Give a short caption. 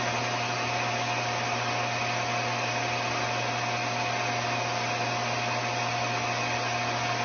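RevAir reverse-air hair dryer running at suction tension setting 5, its wand drawing hair in while it dries. It makes a steady rush of air with a low hum and a thin, constant whine that do not change.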